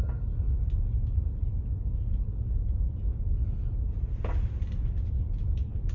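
Steady low background rumble with a few small clicks and a short rustle about four seconds in, as the webcam is handled.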